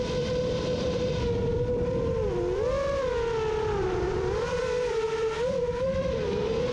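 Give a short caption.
Whine of a 7-inch FPV quadcopter's Emax Eco II 2806.5 motors spinning HQ 7x3.5x3 propellers, heard from onboard the drone. The pitch dips and rises several times as the throttle changes, over a steady rush of wind noise.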